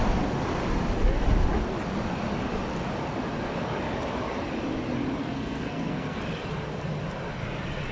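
Jet airliner landing: a loud, low engine rumble for the first two seconds or so, then a steadier, quieter jet roar as the plane rolls out down the runway.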